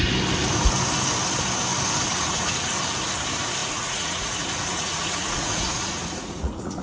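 Thick-cut bacon sizzling in a cast-iron skillet over a gas burner: a steady hiss of fat frying, which drops away sharply about six and a half seconds in.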